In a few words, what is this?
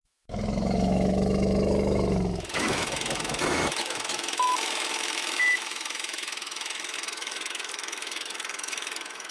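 elephant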